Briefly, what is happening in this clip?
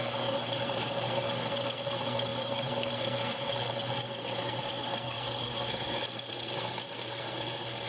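Jet 12 x 36 metal lathe with a DC motor drive running steadily at about 500 rpm: an even mechanical running noise with a constant whine.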